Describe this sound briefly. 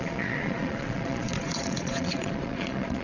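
Close-up eating sounds: chewing with small clicks and squishes, over a low steady hum.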